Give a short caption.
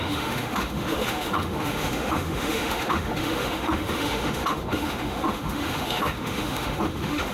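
Top-loading washing machine in its wash cycle: water sloshing steadily through the load.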